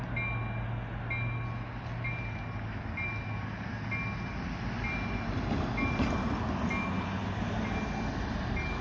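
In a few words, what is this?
crossing bell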